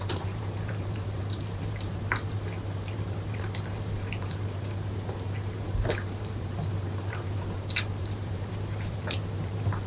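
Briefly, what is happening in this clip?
A cat chewing dry kibble: faint, irregular little crunches and clicks scattered through, over a steady low hum.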